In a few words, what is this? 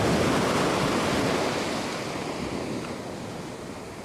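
ocean waves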